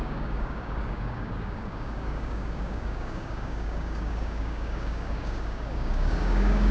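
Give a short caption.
Busy city road traffic with buses and cars passing close by, a steady low rumble throughout.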